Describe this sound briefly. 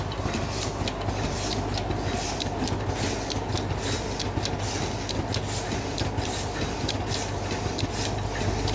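Eraser packing machine running.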